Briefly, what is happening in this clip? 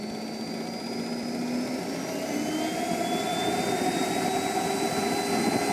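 Behotec J55 model jet turbine starting up.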